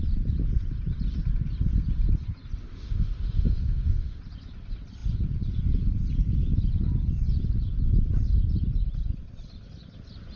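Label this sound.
wind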